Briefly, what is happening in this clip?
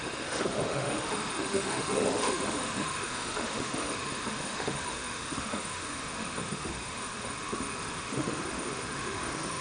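South African Railways NGG16 Beyer-Garratt steam locomotive No. 87 moving slowly past, wheels rumbling and clicking on the rails under a light steam hiss.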